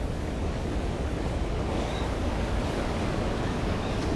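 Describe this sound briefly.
Ocean surf.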